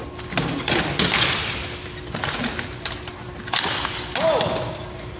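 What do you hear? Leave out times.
Rattan swords striking armor and shields in armored combat.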